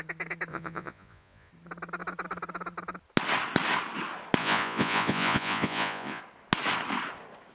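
Duck quacking in two quick runs of rapid, evenly spaced notes. Then a large flock of ducks and geese calls all at once, loud and dense, with sharp cracks scattered through it.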